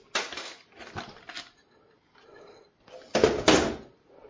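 Clatter of a desktop computer's motherboard and steel case being handled as the AMD processor is pulled out of its socket: a few short rattles and clicks, then a louder knock and rattle about three seconds in.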